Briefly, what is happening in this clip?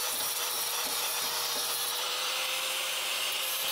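Angle grinder with a cutting wheel running steadily and cutting into steel as it grinds off the raised lumps holding the old lower ball joint in the front suspension arm.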